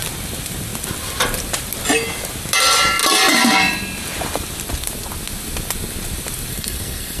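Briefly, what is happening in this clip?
Cooking over a campfire: a steady sizzle with scattered clicks of metal utensils. There is one loud scrape of metal on a pan.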